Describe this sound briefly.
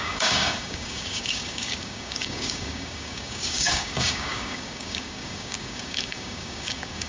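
Handling noise from a knife being turned in the hand.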